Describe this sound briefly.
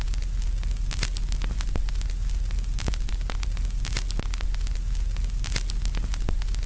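Static-like crackling.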